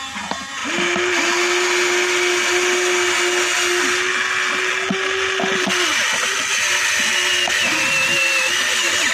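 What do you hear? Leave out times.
Electric motors of a Huina remote-control excavator whining steadily as the boom and bucket move, stopping and starting again in several long runs. Small clicks and knocks of dirt and stones sound now and then.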